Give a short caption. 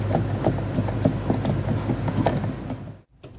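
Irregular light clicks and taps as plastic makeup compacts are handled and opened beside a glass dish.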